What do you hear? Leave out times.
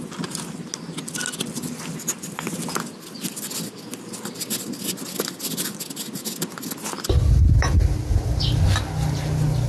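Knife blade scraping and shaving a new wooden axe handle: faint scratchy strokes and small clicks.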